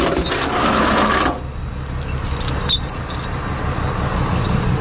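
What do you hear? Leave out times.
Rollback tow truck engine idling steadily.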